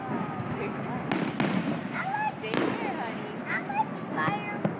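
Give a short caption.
Fireworks bursting in the finale of a display.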